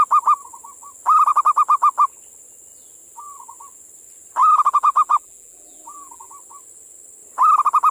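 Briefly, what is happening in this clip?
Zebra dove (perkutut) calling.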